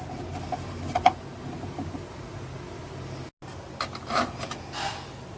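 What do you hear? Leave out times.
Screwdriver driving screws into a stereo receiver's metal chassis and circuit board: scattered small metallic clicks and taps, a few louder clatters, and runs of quick ticks, over a low steady hum.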